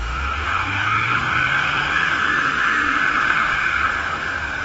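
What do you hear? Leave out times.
Jeep engine revving hard under load, heard from some distance.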